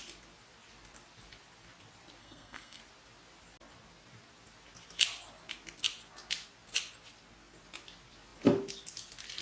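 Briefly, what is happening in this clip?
Scissors snipping the tip off a plastic piping bag.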